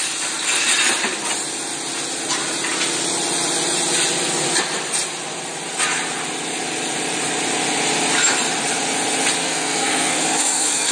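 Aluminium-working machinery running: a steady motor hum with scattered clicks and knocks. Near the end comes a high screech, a saw cutting aluminium profile.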